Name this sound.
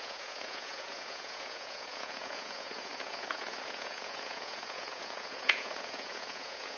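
insects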